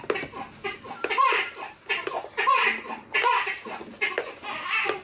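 Young child laughing in short, repeated bursts, with a few light clicks in between.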